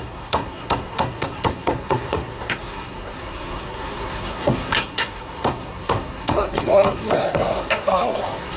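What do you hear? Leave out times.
Heavy meat cleaver chopping crispy roast pork belly on a thick wooden chopping block: a long series of sharp chops, some in quick runs of several strokes, others spaced out with short pauses.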